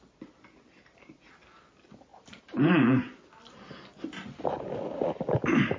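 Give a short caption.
A person chewing a forkful of taco salad with Doritos.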